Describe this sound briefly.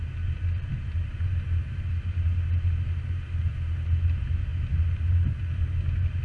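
Jeep driving on an off-road trail: a steady low rumble of engine and drivetrain, with no revving.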